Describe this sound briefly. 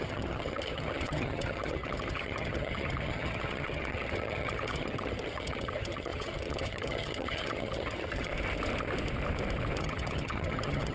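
Mountain bike riding over snow-covered, rocky singletrack: a steady crunching hiss of tyres on snow, with frequent small clicks and rattling knocks from the bike over bumps.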